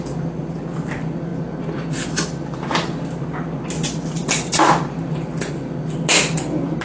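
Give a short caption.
Crab leg shells being cracked and snapped apart by hand: an irregular string of sharp cracks and clicks.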